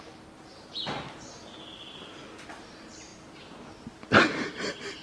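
A sharp metallic clink about four and a half seconds in, ringing briefly, as a burnt-out piston and its connecting rod from a Mitsubishi 4B10 engine are handled against the engine block, with a shorter scrape a second or so in. Faint bird chirps in the background.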